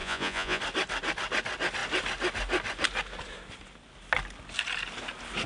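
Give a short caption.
Hand saw cutting through dry dead branches for firewood: quick rhythmic rasping strokes in three long runs, with short pauses between them.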